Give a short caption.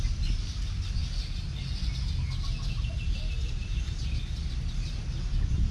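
A hen clucking faintly now and then over a steady low rumble.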